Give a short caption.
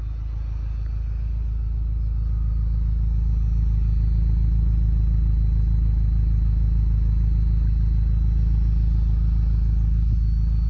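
2004 Mini MC40's four-cylinder engine starting.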